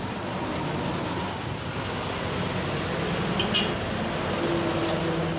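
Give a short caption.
Street traffic passing.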